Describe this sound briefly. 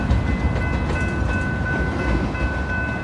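Railway propane tank cars rolling past at a level crossing: a steady rumble with wheels clicking over the rail joints. The crossing's warning bell rings steadily.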